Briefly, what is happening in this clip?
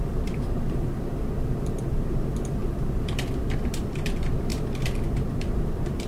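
Computer keyboard being typed on.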